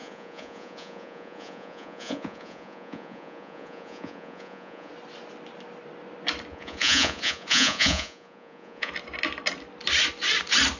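Cordless drill-driver running screws through wooden seat slats into the chair frame, in two groups of short loud bursts: one set about six and a half seconds in, and another about nine seconds in. Before that there is only faint handling of the boards.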